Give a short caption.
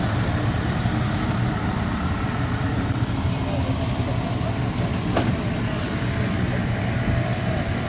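Fire engine's diesel engine running as the truck pulls away.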